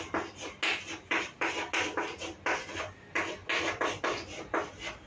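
Chalk writing on a chalkboard: a quick, uneven run of short taps and scratches, about four strokes a second, stopping just before the end.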